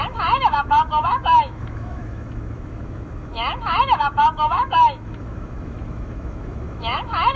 Speech > Solo speech
Nhẵn Thái Bà Con Cô Bác Ơi
Woman sell fruit. Record use iPhone 7 Plus 2024.12.04 07:56.
business, fruit, viet, voice